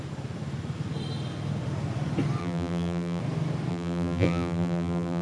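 Low engine hum of a passing vehicle that swells through the middle and eases off near the end. A few short, faint, high squeaks and a single sharp click about two-thirds of the way in sit over it.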